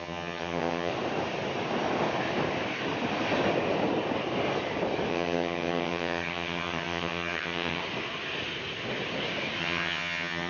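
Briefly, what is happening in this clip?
Twin jet engines of an Airbus A320-family airliner running at low power.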